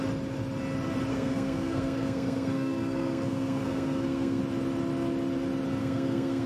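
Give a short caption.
MV Salish Orca's engines and shipboard machinery running with a steady loud hum as the ferry pulls away from the berth.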